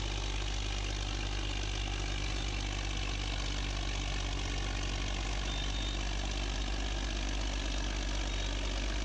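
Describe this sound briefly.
Vintage Caterpillar D8 crawler dozer's diesel engine running steadily under load as its blade pushes dirt, with other old dozers working close by.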